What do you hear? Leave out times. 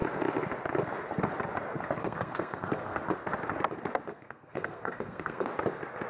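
Paintball markers firing across the field in rapid, overlapping strings of shots.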